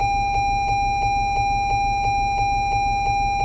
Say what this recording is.
Sound effects > Vehicles
BEEPVeh-CU Warning Chime, Fast, Toyota Highlander, Looped Nicholas Judy TDC
A fast warning chime on a Toyota Highlander.
car, chime, fast, Phone-recording, toyota-highlander, warning